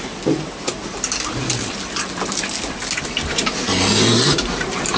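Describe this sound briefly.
Raccoons feeding and moving about on a wooden deck, with scattered clicks and scratches.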